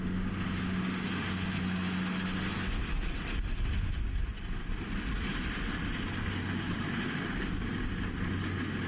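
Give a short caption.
Kubota DC-70 rice combine harvester working as it cuts and threshes rice: its diesel engine runs with a steady low hum under a broad, even mechanical noise from the machine.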